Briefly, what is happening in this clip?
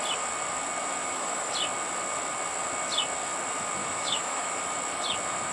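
Steady insect drone over an even hum.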